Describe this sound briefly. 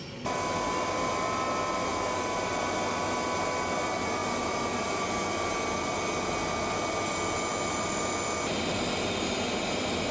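Jet engine running: a steady rush with high whining tones over it. Its level and tone change abruptly several times.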